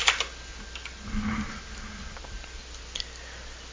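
A few faint computer keyboard keystrokes in the first half second, then near silence: room tone.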